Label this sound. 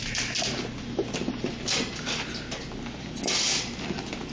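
ferret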